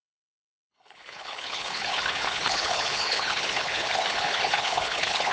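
Small waves washing up on a sandy shore, a steady rushing wash that fades in after about a second of silence.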